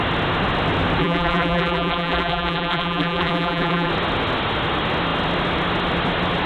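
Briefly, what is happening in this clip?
HeliMax 230 si drone's motors and propellers heard through its own onboard camera: a loud, steady rushing whir with a low hum that comes and goes as the throttle changes.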